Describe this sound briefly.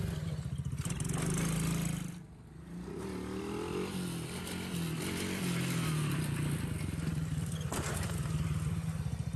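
Small gas-engine quad bikes (mini ATVs) running and revving, the engine pitch rising and falling.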